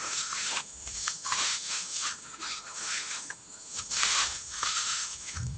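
Tall grass rustling and swishing in irregular bursts as someone pushes through it on foot.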